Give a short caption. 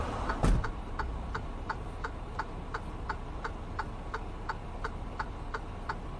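A truck's hazard-flasher relay ticking steadily at an even pace, over the low hum of the idling engine.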